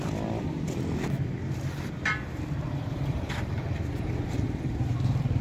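Steel tire lever knocking and clinking against a steel truck rim while the tire bead is pried off, with one sharp ringing clink about two seconds in. Underneath, a motor drones steadily and grows louder near the end.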